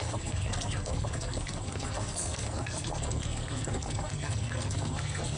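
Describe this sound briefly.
Several puppies lapping milk together from one shallow bowl: a dense, irregular patter of small wet licks and smacks, over a low steady hum.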